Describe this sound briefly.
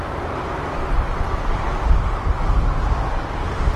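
Heavy diesel machinery running steadily: a Junttan pile-driving rig and a Hitachi excavator.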